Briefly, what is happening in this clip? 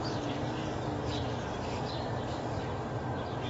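Small birds chirping on and off in short, irregular calls over a steady low hum.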